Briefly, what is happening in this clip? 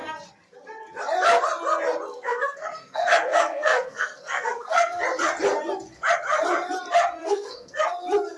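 Dogs barking, yipping and howling in shelter kennels.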